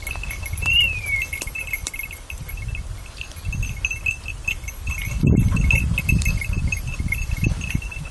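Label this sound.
bell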